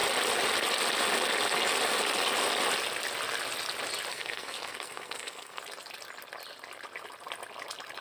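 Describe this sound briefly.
Eel, squash, potato and tomato sizzling as they fry in an iron wok, the sizzle steadily growing louder.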